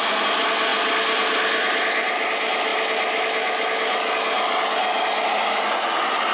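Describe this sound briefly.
O scale model diesel locomotive running on its track, its onboard sound system playing a steady diesel engine sound through a small speaker, with no deep bass and a couple of held tones in the hum.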